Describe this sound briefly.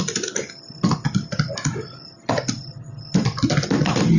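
Computer keyboard being typed on.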